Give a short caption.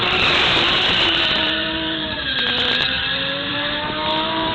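3-litre Toyota Chaser drag car doing a burnout: the engine is held at high revs with its rear tyres spinning on the tarmac.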